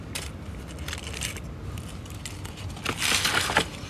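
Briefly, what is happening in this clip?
Dry, dead succulent leaves being pulled and rubbed off by hand, making irregular crackling and rustling with sharp little clicks.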